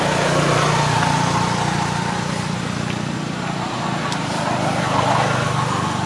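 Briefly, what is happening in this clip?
A motor vehicle passing by.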